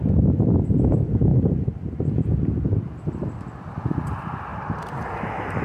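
Wind buffeting the phone's microphone, a loud gusty rumble through the first half that eases off. Near the end the tyre noise of a car coming along the road grows louder.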